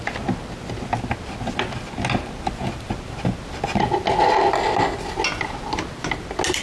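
Hands working around a motorcycle's exhaust header pipes and fittings: scattered light metallic clicks and taps, with a stretch of rubbing and scraping about three and a half seconds in.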